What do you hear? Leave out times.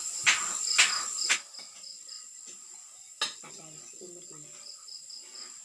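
Crickets chirping steadily in a high pulsing trill.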